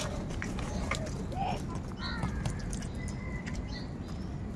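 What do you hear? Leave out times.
A flock of house crows feeding, giving scattered short caws and calls among many sharp clicks of beaks pecking at the food.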